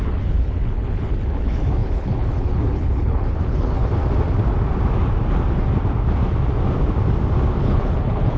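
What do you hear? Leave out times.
Steady road noise from a car on the move: engine and tyre rumble with a low, even roar.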